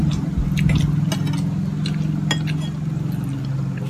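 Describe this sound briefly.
Eating at the table: scattered clicks of a metal spoon against a ceramic bowl and plate, with chewing mouth sounds, over a low steady hum.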